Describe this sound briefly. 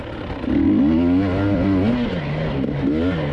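GasGas EC 300 TPI two-stroke enduro motorcycle running hard on a trail, heard from the rider's seat.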